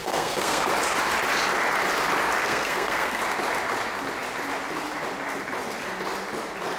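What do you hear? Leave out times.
A small group applauding: a few scattered claps.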